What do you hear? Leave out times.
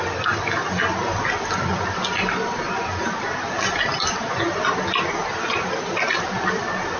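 Pizza being chewed close to the microphone: faint mouth noise with irregular small clicks and smacks.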